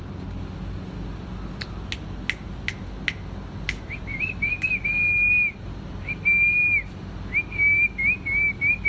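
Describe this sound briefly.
A person whistling at one high pitch in three phrases, the last broken into a run of quick chirps, after about six sharp clicks in a row. A steady low hum runs underneath.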